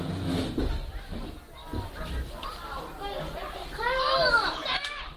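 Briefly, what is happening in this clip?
Indistinct background voices and chatter.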